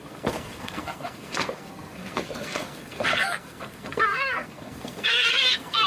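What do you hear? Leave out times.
A flock of gulls calling as they squabble over thrown food.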